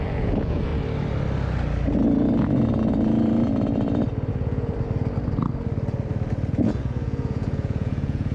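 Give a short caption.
Dirt bike engine heard from the rider's seat, revving up and dropping back several times as the bike accelerates and shifts over a dirt track, with wind noise.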